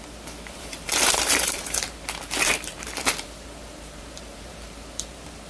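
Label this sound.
plastic wrapper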